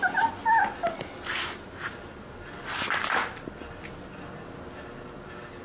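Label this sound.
puppy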